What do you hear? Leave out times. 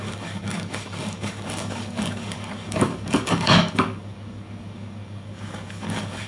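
Bread knife sawing through a crusty sourdough loaf in quick rasping strokes, with two sharper knocks.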